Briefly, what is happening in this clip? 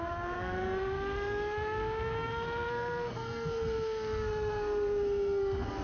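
Racing motorcycle engine heard from on board at track speed.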